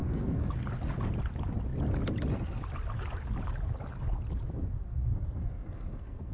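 Wind buffeting the microphone on a kayak at sea, with water splashing and lapping against the hull, busiest in the first half.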